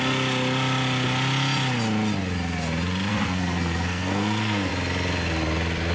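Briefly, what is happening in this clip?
4x4 off-road vehicle's engine revving loudly, its pitch rising and falling again and again.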